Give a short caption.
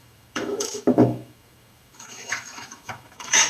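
Screwdriver turning out the screws that hold a power transformer in a plastic radio chassis: a run of small rapid clicks.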